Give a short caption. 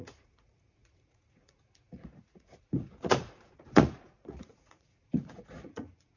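Irregular thunks and knocks in bursts separated by pauses.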